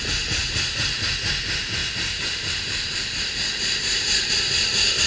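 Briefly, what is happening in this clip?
Covered hopper cars of a BNSF freight train rolling past on the rails: a continuous low rumble of wheels with a steady high hiss above it. The loudness swells and eases gently several times.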